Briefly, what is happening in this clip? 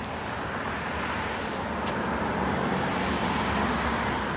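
A motor vehicle passing by.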